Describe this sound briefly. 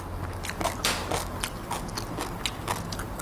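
A person chewing and crunching fresh herbs and vegetables close to a clip-on microphone: a dense, irregular run of sharp crunches and wet mouth clicks.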